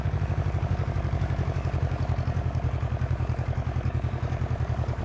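Ursus C-335 tractor's two-cylinder diesel engine running steadily under load while pulling a disc harrow, with an even, fast pulsing beat.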